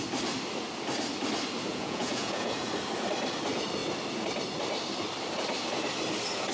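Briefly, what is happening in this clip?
A long freight train passing at speed, its wagon wheels clacking over the rail joints in a steady, repeating clickety-clack.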